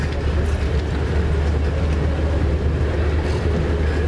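A tourist road train heard from aboard its moving carriage, running along a road: a steady low drone from the engine and running gear, mixed with road noise and faint light rattles.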